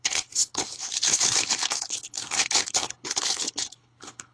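Foil wrapper of a trading-card pack crinkling and crumpling in the hands as the cards are pulled out: a run of rustling crackles that stops about three and a half seconds in.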